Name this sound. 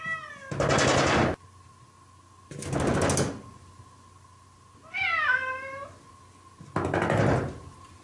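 cat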